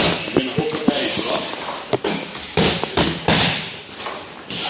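Boxing gloves striking focus mitts: several sharp smacks at uneven intervals, with short hissing sounds between them.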